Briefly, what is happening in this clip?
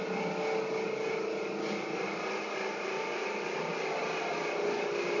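Steady whining drone of an electric shop vacuum's motor running.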